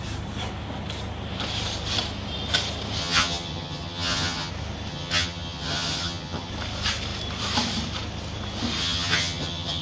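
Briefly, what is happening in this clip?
Hand trowels scraping screeding paste across a rendered wall in repeated short strokes, over a steady low hum.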